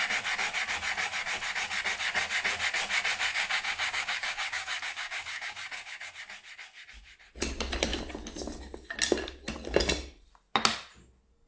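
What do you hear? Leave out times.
A wooden tool handle sanded by hand with a sanding sponge.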